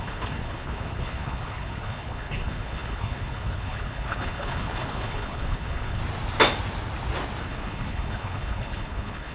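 Wind on the microphone over open water: a steady low rumble and hiss, with one sharp click about six and a half seconds in.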